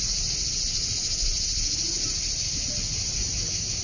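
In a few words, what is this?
cicadas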